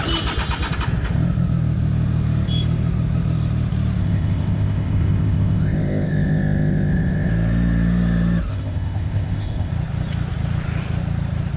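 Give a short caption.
Triumph Daytona 675's inline three-cylinder engine through an Arrow exhaust, running as the bike rides slowly through town.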